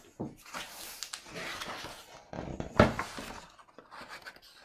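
Pages of a hardcover picture book being turned and handled, paper rustling and sliding, with a sharper flap of a page about three seconds in.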